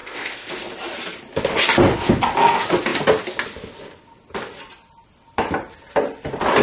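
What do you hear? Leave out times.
Plastic wrap crinkling and a cardboard box being handled while a machine is unpacked.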